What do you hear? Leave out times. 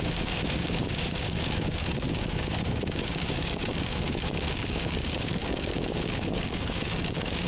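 Steady road and engine noise inside a moving car.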